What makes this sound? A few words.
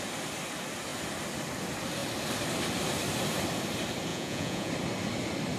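ambient noise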